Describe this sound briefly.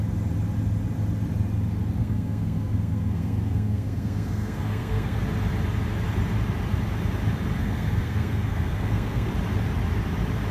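Helicopter cabin noise: the rotor and engine drone steadily, heard from inside the cabin.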